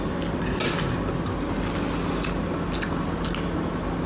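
A metal fork clicking against a plate: one sharp click about a second in, then a few fainter ones, over quiet chewing.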